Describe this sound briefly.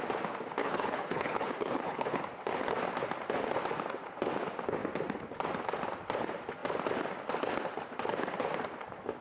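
Aerial fireworks display going off in quick succession: a dense, near-continuous run of sharp bangs and crackling with no pause.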